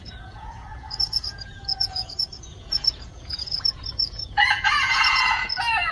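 Crickets in a home breeding colony chirping steadily and high. About four and a half seconds in, a rooster crows once for about a second and a half, louder than the crickets.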